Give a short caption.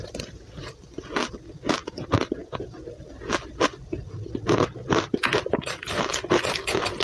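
Powdery ice dusted with matcha powder being bitten off a metal spoon and chewed close to the microphone: dense, rapid crunching and crackling throughout.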